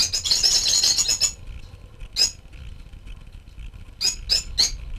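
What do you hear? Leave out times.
Rosy-faced lovebirds calling: scattered short, sharp chirps.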